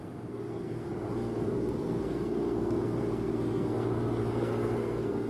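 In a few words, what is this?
engine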